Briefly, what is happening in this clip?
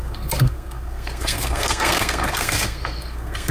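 Scattered knocks and clicks.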